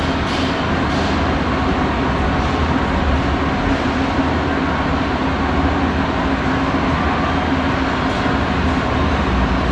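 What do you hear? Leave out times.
Mitsubishi pallet-type inclined moving walkway (Auto Slope) running.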